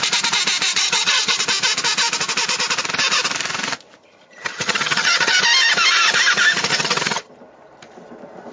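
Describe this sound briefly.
Cordless drill driving a wood screw into the wooden handle and foot of a home-made soil tamper.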